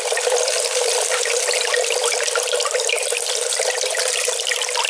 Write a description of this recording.
Gentle stream recorded with two omnidirectional mics positioned on either side of the stream and hard panned to the left and right.